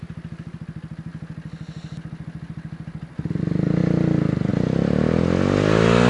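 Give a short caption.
Motorcycle engine idling with an even pulsing beat.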